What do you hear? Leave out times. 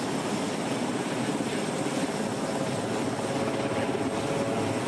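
Aircraft engines running with a steady, unbroken noise.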